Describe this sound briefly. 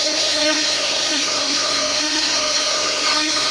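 A mini CNC router's spindle is running steadily with a whine while its bit mills a relief into a wooden board.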